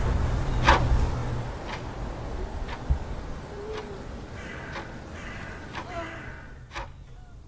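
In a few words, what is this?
clock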